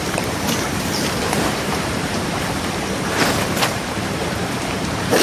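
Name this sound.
sniff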